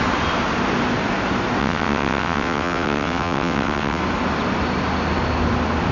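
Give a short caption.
Train moving through the rail yard at a distance.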